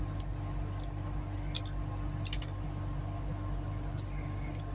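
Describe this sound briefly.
Titanium watch bracelet links and clasp clicking faintly as they are handled.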